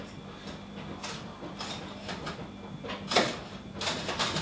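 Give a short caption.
Electric toaster being handled.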